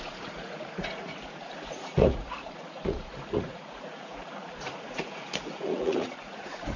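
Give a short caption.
A small creek trickling among rocks, with scattered thuds of steps and gear knocking on stone.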